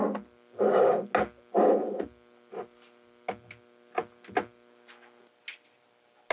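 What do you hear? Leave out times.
Small magnetic balls clicking and snapping against each other: a string of irregular sharp clicks with short rattling scrapes between them.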